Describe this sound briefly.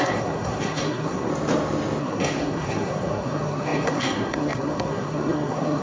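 Steady low hum of room or machine noise with a few scattered knocks and clicks.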